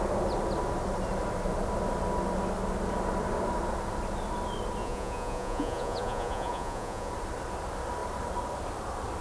Glorieta, NM, so called USA - Glorieta morn